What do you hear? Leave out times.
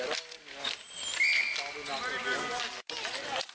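Players' voices calling out across an outdoor street hockey game, with many short, sharp clacks of sticks and ball.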